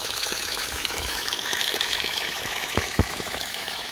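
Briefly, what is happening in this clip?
A small stream running steadily, its rushing swelling and easing, with scattered faint clicks and knocks over it.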